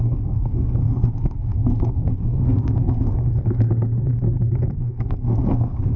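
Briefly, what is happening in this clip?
Mountain bike descending a rocky singletrack, heard through a camera mounted on the bike: a steady low rumble of vibration with frequent short clicks and rattles as the tyres run over stones.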